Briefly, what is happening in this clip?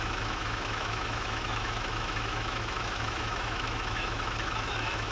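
A skid-steer loader's diesel engine running, heard from inside the cab.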